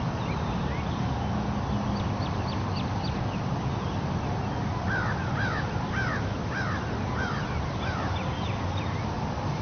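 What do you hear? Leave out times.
Crows cawing and smaller birds chirping in the dawn chorus.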